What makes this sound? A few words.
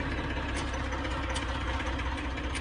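tractor engine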